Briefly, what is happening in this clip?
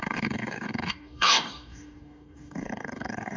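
Bulldog puppy growling and yapping.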